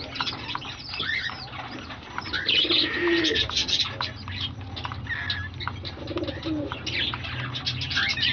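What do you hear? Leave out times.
Week-old cockatiel chicks cheeping in the nest box: a busy, uneven stream of short high chirps, in spells of louder, denser calling, over a steady low hum.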